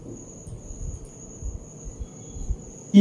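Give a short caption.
A steady high-pitched tone runs through a quiet pause over faint room noise.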